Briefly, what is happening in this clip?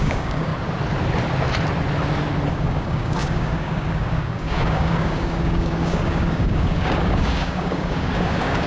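Small sea waves lapping and sloshing around a wading angler's legs, with wind buffeting the microphone.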